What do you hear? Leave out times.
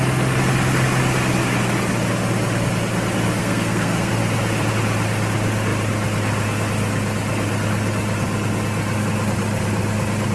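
Cessna 182's piston engine and propeller running steadily at low power, heard inside the cabin.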